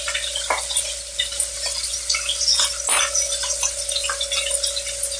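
Seared pork butt sizzling in a hot cast iron pan, with irregular small crackles and pops and one sharper click about three seconds in.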